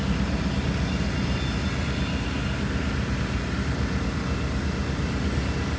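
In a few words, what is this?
locomotive engine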